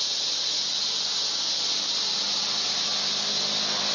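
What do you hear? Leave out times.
A steady, high, shrill insect chorus runs throughout.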